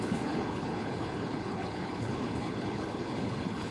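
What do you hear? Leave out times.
Passenger train coaches rolling past at low speed as the train departs.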